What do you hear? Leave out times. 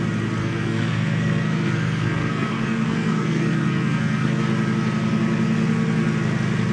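Stand-on commercial lawn mower's engine running steadily under load as it cuts thick, overgrown grass.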